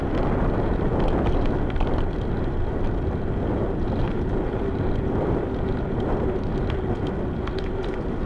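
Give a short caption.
Bicycle riding on an asphalt path heard from a camera mounted on the bike: the knobby tyre rolls with a steady hum and rumble, with wind noise and scattered light knocks and rattles as the bike rides over bumps.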